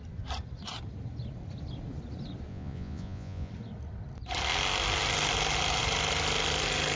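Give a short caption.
Compact cordless reciprocating saw cutting through rusted metal rods.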